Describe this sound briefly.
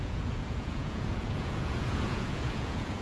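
Ocean surf washing over a rock ledge.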